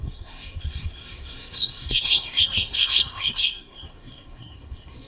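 Javan myna calling: a loud, rapid chattering run of harsh notes for about two seconds near the middle, with fainter scattered chirps before and after.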